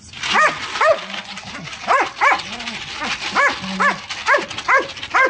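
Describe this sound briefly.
A Malinois-type dog on a chain barking repeatedly.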